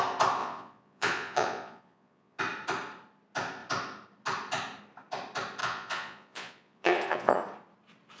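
Hammer striking a brass punch set against the cast-iron jaw of a Wilton bench vise, driving the stuck jaw loose: a series of sharp metallic taps with short ringing, mostly in pairs at about one pair a second, stopping about seven seconds in.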